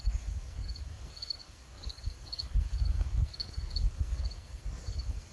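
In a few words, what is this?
cricket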